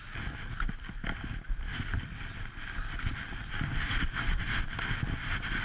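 Wind buffeting the camera microphone while skiing downhill, a steady low rumble with the hiss of skis sliding on packed snow.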